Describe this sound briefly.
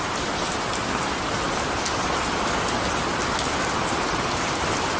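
Gentle, steady rain: an even hiss with scattered sharp taps of individual drops.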